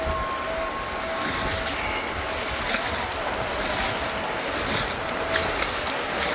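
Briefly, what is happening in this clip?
Fast-flowing shallow river rushing over rocks, a steady wash of water noise, with wind buffeting the microphone. A faint steady tone comes and goes in the background.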